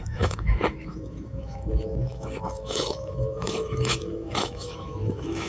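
A macaque biting into and chewing a green mango: a run of crisp, wet crunches, about eight of them, a half second to a second apart.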